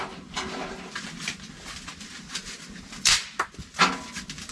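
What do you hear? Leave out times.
Irregular sharp cracks and knocks as a small steel wood stove is lit with dry twigs and handled.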